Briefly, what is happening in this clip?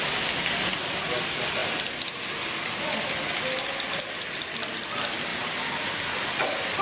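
Steady indistinct babble of many voices in a busy room, with the running noise of N-scale model trains on the track.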